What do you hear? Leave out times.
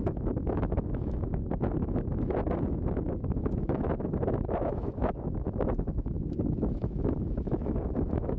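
Strong wind buffeting the microphone without a break, over choppy lake water lapping and slapping against a small boat's hull, with many brief splashy knocks.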